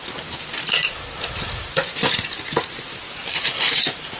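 A cardboard trading-card box being opened by hand: scattered clicks and scrapes as the flaps are pulled open, then a short rustle as the card packs inside are handled near the end.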